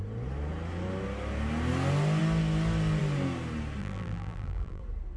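BMW E36 engine revved once, its pitch climbing smoothly for about two and a half seconds, held briefly at the top, then falling back to a low rumble; the ECU has been tuned to raise the rev limit to about 7100 rpm.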